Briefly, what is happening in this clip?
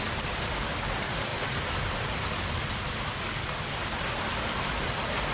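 Torrential rain falling steadily, an even, unbroken hiss.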